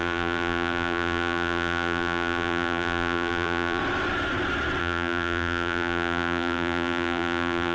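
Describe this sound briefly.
Honda Gold Wing motorcycle riding at a steady road speed, its engine running under a steady rush of wind and tyre noise on the bike-mounted microphone.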